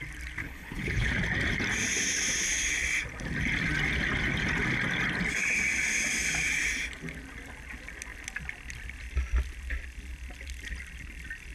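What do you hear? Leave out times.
Scuba diving breathing heard underwater.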